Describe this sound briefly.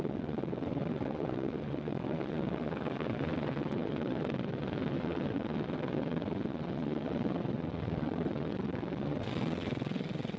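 CH-53E Super Stallion heavy-lift helicopter running on the ground with its rotors turning, a steady, unbroken din of its three turboshaft engines and rotor.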